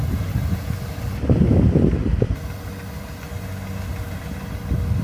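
Combine harvester's diesel engine running steadily with a low rumble. About one and a half seconds in there is a louder, rough low rumble lasting about a second.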